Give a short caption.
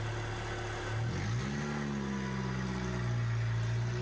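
Off-road 4x4's engine running under load.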